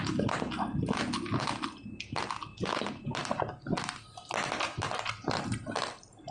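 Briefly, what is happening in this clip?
Raw, uncooked rice grains being crunched and chewed in the mouth: a rapid, continuous run of sharp crunches.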